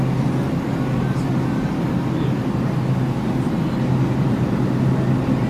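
Supermarket background: a steady low machine hum with faint, indistinct voices.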